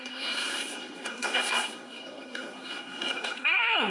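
A short vocal sound near the end that rises and then falls in pitch, over a steady hum, with a few clicks and rustles in the first couple of seconds.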